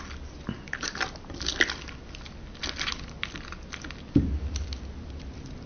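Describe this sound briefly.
Clear glue slime being kneaded and pressed with the fingers in a glass dish, giving irregular sticky crackles and small squelches as it pulls away from the glass.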